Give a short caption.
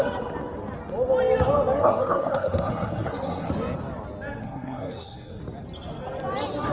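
Indoor basketball game: a basketball bouncing on a hardwood court as it is dribbled, with voices calling out across the hall throughout.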